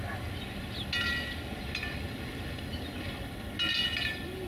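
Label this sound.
bird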